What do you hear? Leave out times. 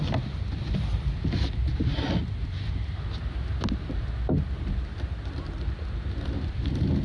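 A balance board rocking under a person's feet: a low rolling rumble broken by scattered wooden knocks.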